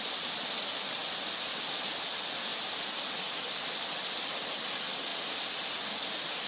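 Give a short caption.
Small waterfall splashing into a shallow rock pool: a steady hiss of falling water, heavy in the treble with little low rumble.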